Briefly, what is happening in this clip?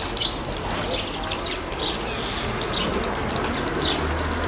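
Small songbirds chirping.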